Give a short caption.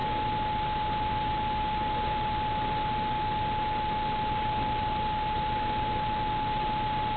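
A steady single high tone that doesn't waver, over a faint hiss.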